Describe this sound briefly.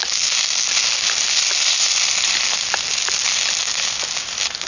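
Stir-fried noodles and vegetables sizzling in a pan over a campfire: a steady hiss that swells and eases, with scattered crackles.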